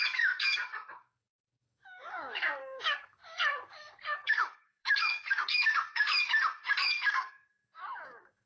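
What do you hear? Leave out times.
Grey francolin calling.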